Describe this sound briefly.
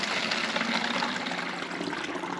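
Filtered water running from the spigot of a stainless steel gravity-fed water filter into a plastic bottle, a steady rushing pour whose pitch rises slightly as the bottle fills.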